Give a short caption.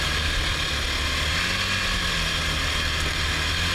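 Adly Hurricane 320 quad's engine under way, its pitch rising and falling repeatedly as the throttle is opened and closed.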